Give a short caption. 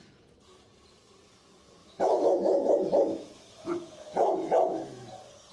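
Dog barking in four or five short bouts of a few barks each.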